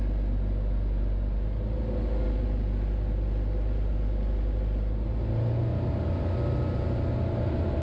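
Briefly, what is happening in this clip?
Light aircraft's propeller engine heard from inside the cockpit through a landing on a grass strip.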